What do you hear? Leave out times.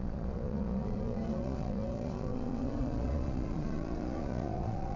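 BMW M3 race car's straight-six engine heard from inside the cabin at racing speed, its note climbing under throttle and dropping away under braking and gear changes several times, over a constant rumble of road and drivetrain noise.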